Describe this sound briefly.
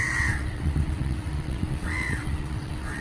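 Indian house crows (Corvus splendens) cawing.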